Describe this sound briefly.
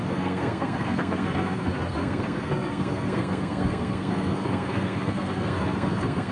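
Motorcycle engine running at a steady cruising speed, with wind rushing over the microphone.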